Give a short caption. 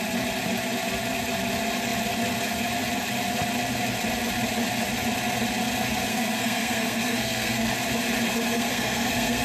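Small electric motors spinning the two proprotors of a 1/48 scale Hobby Boss V-22 Osprey model: a steady whir that grows steadily louder as the rotors speed up.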